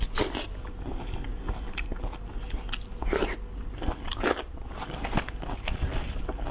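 Close-up eating sounds of marinated prawns: wet sucking and biting on the prawns with crisp crackles and clicks from the shells, in short loud bursts between quieter chewing.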